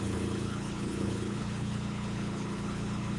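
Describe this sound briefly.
Engine of a truck-mounted boom lift running steadily while its bucket is raised.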